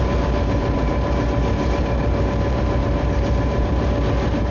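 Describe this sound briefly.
Diesel locomotive engine running steadily under way, heard from inside the cab.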